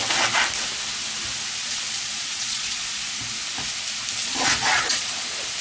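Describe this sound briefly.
Diced onion and carrot sizzling in oil in a frying pan while a spatula stirs them.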